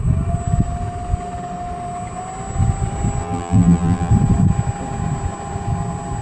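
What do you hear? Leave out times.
Small electric ducted fan blowing a waste-oil burner.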